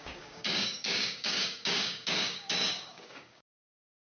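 Six hammer blows in a quick, even row, about two and a half a second, each with a short ring, knocking a pry bar in behind baseboard trim to lever it off the wall. The sound cuts off suddenly near the end.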